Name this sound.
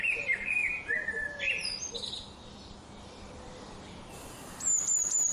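songbird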